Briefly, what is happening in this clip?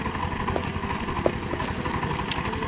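Irrigation water pump's engine running steadily with a fast, even beat.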